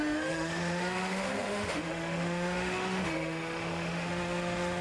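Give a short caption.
Porsche 997 GT3 Cup race car's flat-six engine, heard from the cockpit, pulling hard through the gears. Its pitch climbs and drops back at each upshift.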